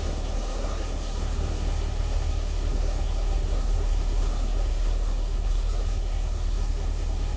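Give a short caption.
Water tanker truck's engine running steadily while it sprays water onto gravel.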